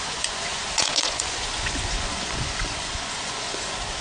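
Hands handling an opened freshwater mussel and its shell: a faint click, then a quick cluster of about four sharp clicks and cracks about a second in.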